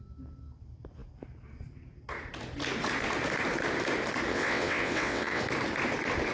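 Audience applause breaking out about two and a half seconds in, after a short hush, with one nearby pair of hands clapping about three times a second. Before it, the last faint handbell tone dies away amid a few small clicks.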